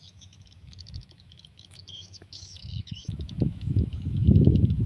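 Rapid high-pitched chirping of birds and insects, with a burst of low rumbling, thumping noise that builds from about three seconds in and is loudest near the end.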